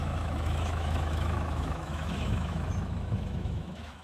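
Sonalika farm tractor's diesel engine running steadily as it pulls a trailer past at close range, growing a little fainter near the end.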